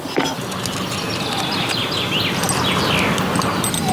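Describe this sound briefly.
A metal multi-wheel pastry cutter rolling through soft spinach dough on a wooden board, after a wooden rolling pin: soft pattering and many small clicks and rattles. Birds chirp faintly in the background.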